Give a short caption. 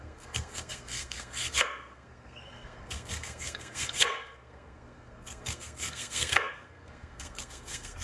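Kitchen knife slicing a whole white onion into rounds on a wooden cutting board.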